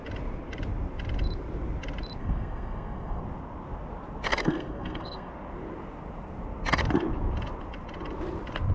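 Canon EOS R6 shutter firing twice, about two and a half seconds apart, each a quick double click, with lighter clicks from the camera before them, over a steady low rumble.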